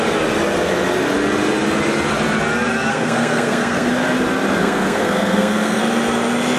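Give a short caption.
A string of small vintage two-stroke moped engines buzzing past one after another.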